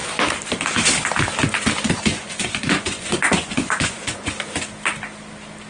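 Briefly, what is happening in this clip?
A cat's paws scrabbling and thumping on a foam floor mat as it spins chasing its own tail.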